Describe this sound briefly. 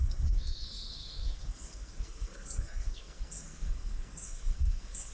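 Open-air wetland ambience.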